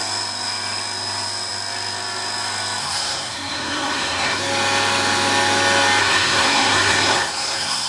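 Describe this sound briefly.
Wolf Precision Valve Refacer running, its grinding wheel cutting a worn exhaust valve face to a 30-degree angle to remove the step.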